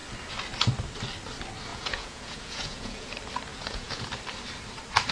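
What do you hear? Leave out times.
Plastic takeout containers being handled on a table: light clicking, tapping and rustling.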